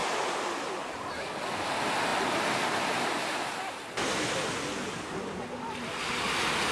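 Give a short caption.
Small sea waves breaking on a sandy shore.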